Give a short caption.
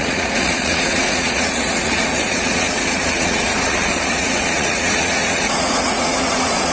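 Sonalika DI 42 RX tractor's diesel engine running steadily under load, driving a Shakti Farm paddy thresher, whose threshing drum and fans whir over the engine's low, even beat.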